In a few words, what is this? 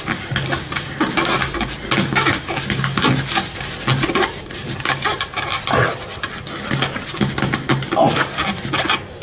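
knife cutting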